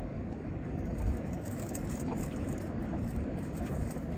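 Wind buffeting the microphone: a steady, uneven low rumble, with a few faint light clicks.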